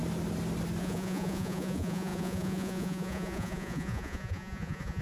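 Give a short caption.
Wakeboard tow boat's engine at high throttle, rising in pitch as it pulls a rider up out of the water.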